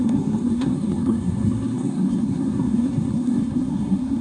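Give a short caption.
Truck engine and hydraulics running a truck-mounted loader crane as it lowers a concrete sewer ring.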